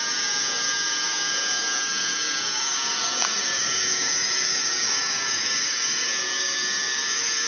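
Electric tattoo machine buzzing steadily as the artist tattoos.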